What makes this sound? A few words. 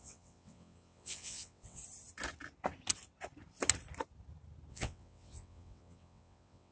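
wiring harness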